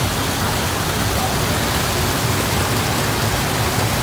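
Water pouring over a low river weir: a steady, even rushing.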